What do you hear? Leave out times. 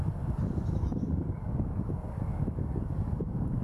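Continuous low rumble that flutters in loudness: wind buffeting the microphone.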